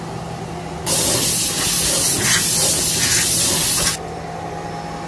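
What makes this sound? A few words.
sander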